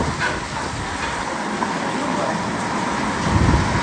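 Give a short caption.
Heavy rain falling steadily on the roof overhead, a dense, even noise with no let-up.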